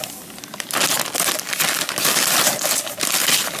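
Plastic shrink wrap crinkling as hands pull it off a small cardboard kit box, in irregular bursts that start about a second in.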